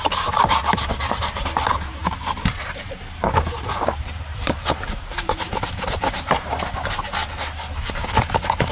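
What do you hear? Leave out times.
Hand work with tools and small parts.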